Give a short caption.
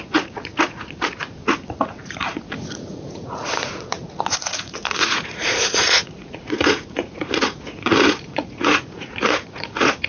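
Close-miked eating of a Loacker Ice Circle, a chocolate-coated wafer ice cream: many sharp, irregular crunches of the crisp chocolate and wafer as it is bitten and chewed.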